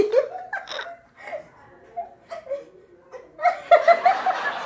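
People laughing: short scattered vocal sounds and giggles, then a loud burst of laughter about three and a half seconds in that trails off.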